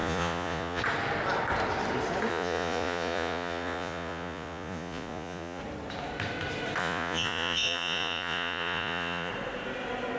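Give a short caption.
Table tennis ball clicking off bats and the table in rallies, echoing in a large sports hall.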